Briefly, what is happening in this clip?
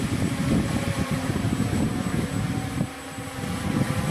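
Multirotor quadcopter with 2212 brushless motors and carbon-mix props buzzing in flight.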